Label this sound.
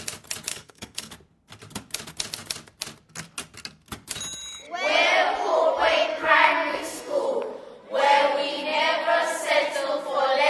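clicking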